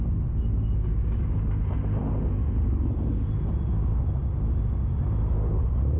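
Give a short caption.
Motorcycle engine running while riding in traffic, its pitch falling early on as it slows.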